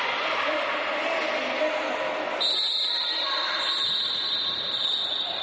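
Indistinct shouting and calling of players and spectators echoing in an indoor sports hall during a futsal game. About halfway through a high, steady whistle-like tone comes in and holds to the end.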